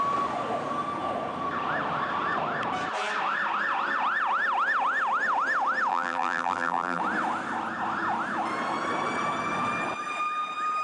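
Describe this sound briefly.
Fire truck sirens on an emergency response.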